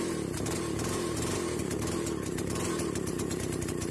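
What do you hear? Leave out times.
Old two-stroke chainsaw being pull-started.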